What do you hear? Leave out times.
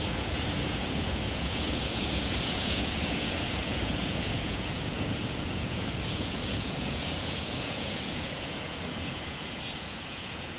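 Seoul Metro Line 2 train with MELCO chopper control running past on an elevated track.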